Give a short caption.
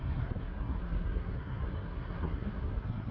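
Wind rushing over the microphone of a motorcycle ridden at steady road speed, with the engine running steadily beneath it.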